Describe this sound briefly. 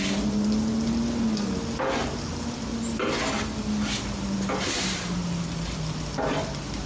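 Metal spatula scraping and tapping on the steel cooktop of a Blackstone flat-top griddle as shrimp and spaghetti noodles are tossed, with food sizzling on the still-hot surface.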